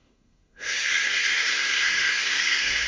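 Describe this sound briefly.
A faint in-breath through the nose, a short pause.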